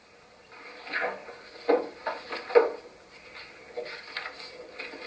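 Papers being leafed through and handled on a wooden desk, with rustling and a few sharp knocks about half a second apart near the middle, heard through a television speaker.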